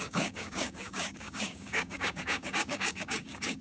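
Farrier's hoof rasp filing a horse's bare hoof in quick back-and-forth scraping strokes, about three a second.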